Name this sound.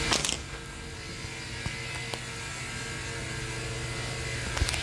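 machinery hum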